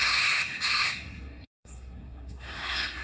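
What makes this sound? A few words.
macaw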